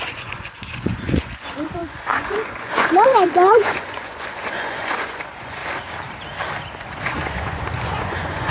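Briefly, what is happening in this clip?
Rustling of a plastic treat bag being rummaged, with scattered clicks and crunches from steps on gravel.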